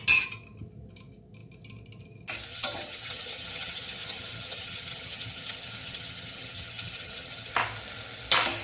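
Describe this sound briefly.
A metal spoon stirs a thin milky mixture in a glass bowl, clinking irregularly against the glass with a short ring after each tap.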